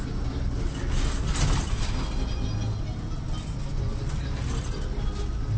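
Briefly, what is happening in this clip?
Engine and road noise heard from inside a moving vehicle: a steady low drone with a few light clicks and rattles.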